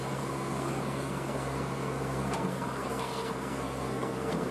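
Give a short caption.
Heavy diesel engine of a backhoe loader running steadily under load while it digs.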